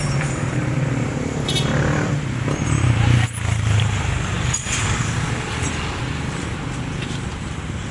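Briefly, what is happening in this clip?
A motor vehicle engine running with a steady low hum, over which come scattered small clicks and clinks of hands and tools working at a motorcycle's brake light wiring.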